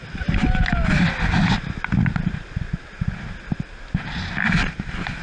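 Whitewater rushing and splashing against an inflatable raft running a rapid, with sharp knocks and scrapes as paddles and bodies bump against the raft, in two rough surges.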